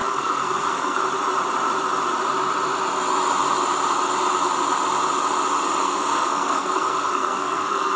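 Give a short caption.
Waldner BioTech Single electric grain mill running steadily as it grinds millet into flour.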